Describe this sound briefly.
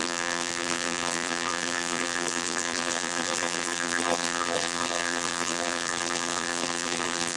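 Saltwater aquarium's circulating water: a steady rush of running water with a low, steady hum from its pump under it.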